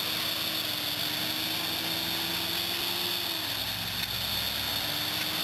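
Off-road pickup truck's engine pulling at low revs as it crawls up a rock ledge, its pitch rising slightly, dropping back a little past halfway as the throttle eases, then climbing again before falling once more near the end.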